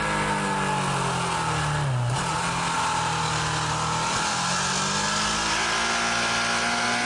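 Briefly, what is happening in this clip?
Ducati 1299 Panigale S's 1285 cc Superquadro V-twin running hard on track.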